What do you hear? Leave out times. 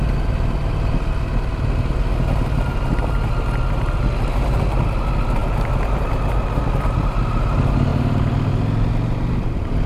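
Adventure motorcycle riding along a gravel road, heard from the rider's onboard camera: a steady mix of engine, tyre noise on gravel and wind rush.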